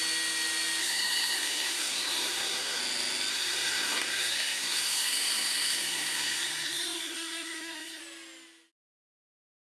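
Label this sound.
biscuit joiner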